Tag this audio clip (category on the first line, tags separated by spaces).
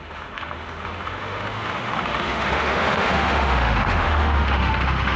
Sound effects > Vehicles
driving combustionengine car